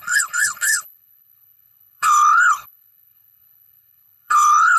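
Asian koel calling. A quick run of about five rising-and-falling notes comes first, then two single longer notes a couple of seconds apart, each swelling slightly in pitch and dropping at the end.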